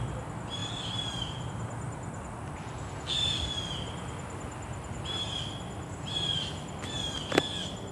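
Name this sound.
blue jay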